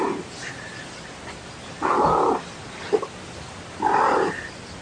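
A cat meowing: three calls of about half a second, roughly two seconds apart, after a fainter one at the start, with a short sharp click near the end.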